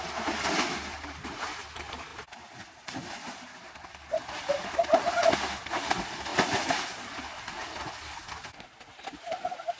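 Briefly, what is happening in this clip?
Water splashing and churning as swimmers kick and stroke through a pool, surging up and down in loudness, with a few short bird calls over it.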